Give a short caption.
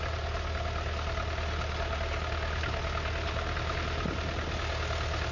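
1969 McCormick 434's 2.5-litre four-cylinder diesel engine running at a steady, unchanging speed, a low, even drone.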